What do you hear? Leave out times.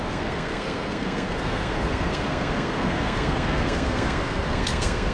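Wind rushing over an action camera's microphone along with tyre noise from a bicycle rolling along a paved path.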